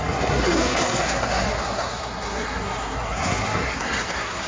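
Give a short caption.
Road vehicles passing at speed on a highway, one after another, each swelling and fading away.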